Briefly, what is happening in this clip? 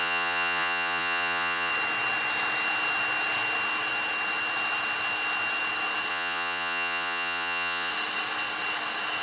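Handheld electric air blower running steadily with a constant high whine, its nozzle pressed into the engine's coolant outlet to force old coolant out of the engine block.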